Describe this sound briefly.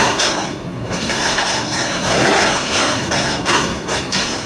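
Irregular knocks and bumps of a hand-held camcorder being moved about, over a steady hiss.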